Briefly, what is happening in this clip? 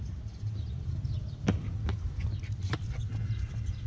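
Footsteps of a person running on stone paving and the patter of a small dog's paws, heard as scattered sharp taps.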